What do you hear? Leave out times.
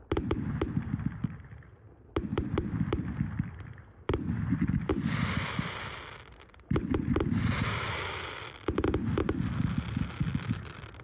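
A 368-shot consumer firework cake firing.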